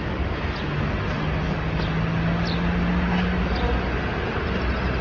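Steady street noise with a low hum underneath. A low drone holds for about three seconds, and a few short, high bird chirps come through at intervals.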